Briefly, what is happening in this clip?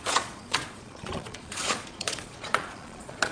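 Foil trading-card packets crinkling and crackling as a hand pulls them out of a cardboard display box, in a run of irregular sharp rustles.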